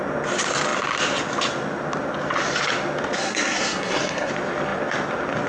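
A paperback picture book being handled, with its pages rustling and a few short taps and scrapes. The noises come in scattered bursts, the loudest about half a second in.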